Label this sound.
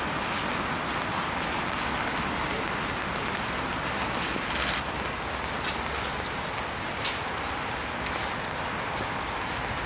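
rain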